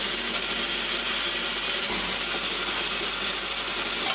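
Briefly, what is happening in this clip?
Automated fried-rice factory machinery running, with a continuous clatter and clinking of small hard pieces on metal; the sound changes abruptly several times.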